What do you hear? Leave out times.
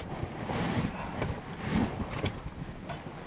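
Irregular rustling and crinkling of a sleeping bag and other fabric gear being handled, with scattered small clicks and knocks.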